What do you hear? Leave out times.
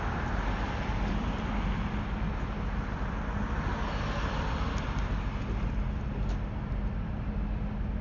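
Heavy machinery engine running steadily, most likely the pile-driving crane's.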